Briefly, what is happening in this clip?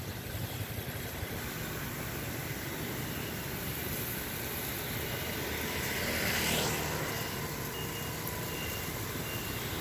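Road traffic going by: a steady low rumble of motorbikes and cars.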